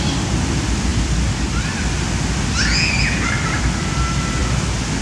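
Steady rushing of sea breeze and surf, with a brief high rising chirp about two and a half seconds in.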